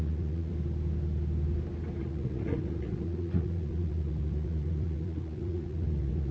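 Caterpillar 305.5E2 mini excavator's diesel engine running steadily as the machine works, with a few faint knocks of stone about halfway through as the bucket digs into rubble.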